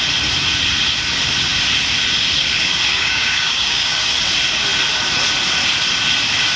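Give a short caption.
English Electric Lightning's twin Rolls-Royce Avon turbojets running as the fighter taxis past: loud, steady jet noise with several high whining tones.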